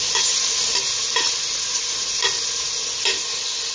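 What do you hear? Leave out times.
Sliced onions frying in hot oil in a stainless steel pot: a steady sizzle starting as they hit the oil.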